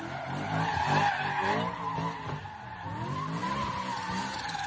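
Car tyres squealing in one long, slightly wavering screech, with the car's engine revving up and down beneath it.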